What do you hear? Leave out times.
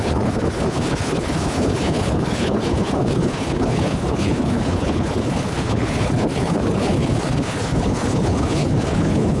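Harley-Davidson Fat Boy V-twin engine running at highway speed under heavy wind noise on the microphone.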